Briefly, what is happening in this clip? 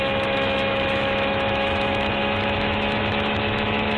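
Onboard sound of a Swift DB4 Toyota Atlantic race car's engine held at a steady high pitch under full throttle, with a rush of wind noise.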